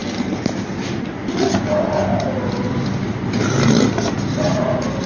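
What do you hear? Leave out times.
Steel spoon stirring thick gram-flour and yogurt batter in a perforated stainless steel bowl: repeated light clicks and scrapes of spoon on steel, with a soft wet sloshing of the batter.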